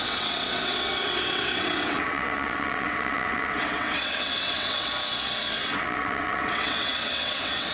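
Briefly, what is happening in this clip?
A gouge cutting a spinning block of cocobolo on a wood lathe while profiling a domed top: a continuous scraping hiss of the cut over the lathe's steady hum. The hiss breaks off briefly several times as the tool leaves the wood.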